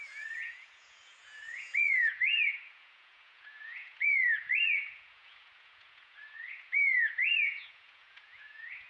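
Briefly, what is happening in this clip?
Mount Victoria babax calling.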